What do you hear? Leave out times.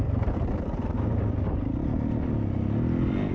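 Yamaha YZ450F dirt bike's single-cylinder four-stroke engine running under way, its pitch rising and falling again and again as the throttle is opened and closed.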